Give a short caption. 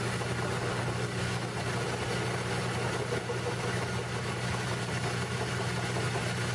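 Airmobil 432 pneumatic drilling rig running as it drills into a slope, air and dust blowing from the hole. It is a steady, loud, unbroken noise with a constant low hum beneath it.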